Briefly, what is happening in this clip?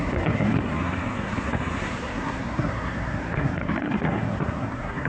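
Fireworks display.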